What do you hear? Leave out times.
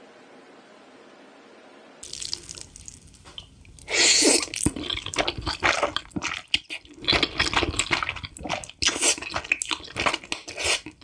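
Close-miked eating sounds: the broth of a spicy noodle stew slurped and sipped from a wooden spoon, in short wet bursts.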